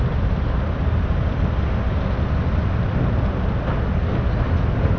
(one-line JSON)
{"title": "Steinbruch Steeden, Deutschland - lime stone quarry ambience, stone shredder", "date": "2022-02-07 11:25:00", "description": "lime stone quarry ambience, sound of stone shredder at work\n(Sony PCM D50, Primo EM272)", "latitude": "50.43", "longitude": "8.13", "altitude": "178", "timezone": "Europe/Berlin"}